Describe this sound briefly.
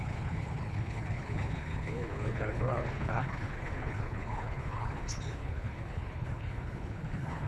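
Street traffic: a steady low engine rumble from vehicles on the road.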